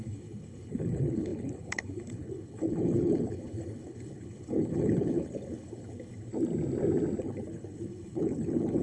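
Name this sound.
underwater bubbles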